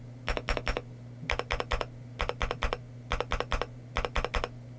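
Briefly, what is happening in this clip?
NuPhy GEM80 mechanical keyboard with an FR4 plate, 70-durometer silicone sock, NuPhy Mint switches and mSA PBT keycaps, typed on quickly and continuously.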